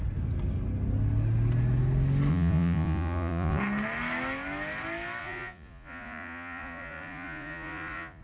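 Porsche 981 GT4's 3.8-litre flat-six, on catless headers with the exhaust valves open, accelerating hard with its note climbing steadily. The note dips at a gear change about six seconds in, climbs again, then drops off sharply near the end.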